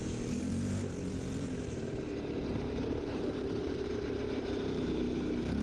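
ATV engine running steadily as the quad is ridden at low speed, with a brief change in pitch about a second in.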